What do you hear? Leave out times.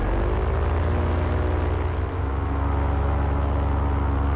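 Paramotor engine and propeller running in flight, heard through heavy wind noise on the microphone.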